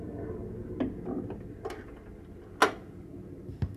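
A vinyl LP spinning on a turntable: a few sharp clicks and pops over a low steady hum, the loudest about three seconds in, typical of the stylus riding the record's surface.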